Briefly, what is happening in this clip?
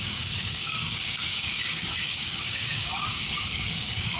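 Steady outdoor background noise: an even hiss with a low rumble underneath, and a few faint scattered ticks.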